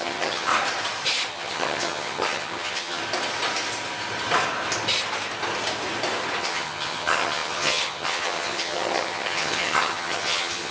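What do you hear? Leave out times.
Automatic switch-assembly machines running: a dense, irregular clatter of small metallic clicks and knocks over a steady mechanical hum.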